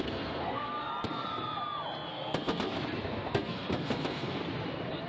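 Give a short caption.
Aerial fireworks shells bursting in a display: a series of sharp bangs, irregularly spaced.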